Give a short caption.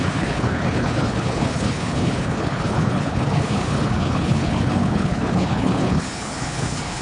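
Heavy construction machinery and truck traffic in a string of short clips that change abruptly from one to the next: a motor grader working the roadbed, a concrete pour beside a mixer truck, and dump trucks at an asphalt paver.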